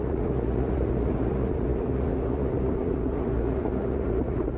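Motorcycle engine running at a steady highway speed, its even note mixed with heavy wind rush on the microphone.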